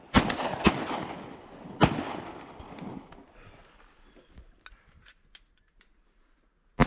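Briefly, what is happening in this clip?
Shotguns firing at incoming ducks.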